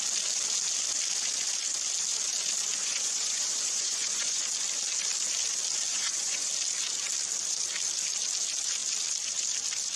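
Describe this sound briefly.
Steady rain: an even, dense hiss of falling drops that neither swells nor eases.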